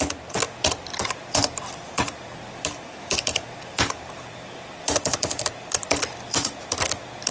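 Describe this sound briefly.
Typing on a slim low-profile keyboard: quick, light key clicks in irregular runs.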